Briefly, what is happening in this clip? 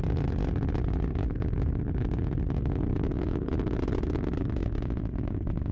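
Delta IV Heavy rocket launch.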